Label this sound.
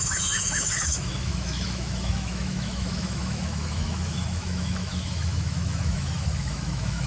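bee-eater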